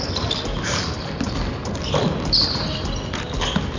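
A basketball being dribbled on a hardwood gym floor, with sneakers squeaking on the floor now and then.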